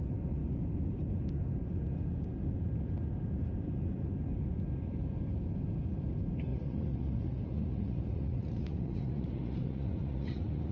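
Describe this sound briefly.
Jet airliner cabin noise heard from a window seat: the engines and the airflow over the fuselage make a loud, steady, deep rush with a faint even hum, unchanging throughout.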